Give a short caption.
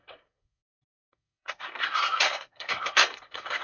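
Mild-steel dueling-tree paddles clanking and rattling on their pivot post as they are handled, in two spells of quick metallic clatter.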